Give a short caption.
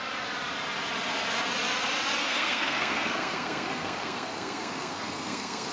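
Gas-turbine engine of a giant-scale radio-controlled English Electric Lightning model jet flying past.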